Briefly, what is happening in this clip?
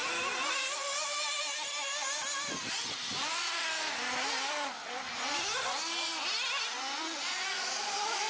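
Several radio-controlled off-road buggies running laps together, their high-pitched motors overlapping and rising and falling in pitch as they accelerate and back off.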